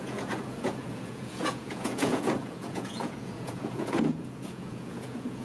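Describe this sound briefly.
Hard plastic body panels of a Honda Airblade 150 scooter being handled and refitted: scattered clicks, light knocks and rubbing of plastic on plastic.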